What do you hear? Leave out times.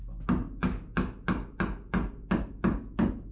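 Hammer driving nails into wooden floor blocking between joists.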